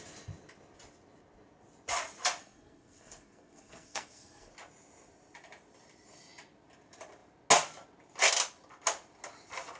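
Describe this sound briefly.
Nerf blaster being handled off-camera.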